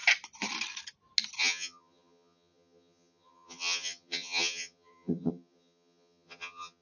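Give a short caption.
Metal spoon scraping and clinking against a stone mortar and a ceramic cup while scooping out crushed peanuts.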